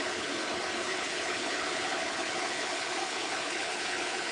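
Steady fan-like hum with faint low tones inside the cab of a light-rail tram standing at a station platform: its air-conditioning and electrical equipment running while it waits.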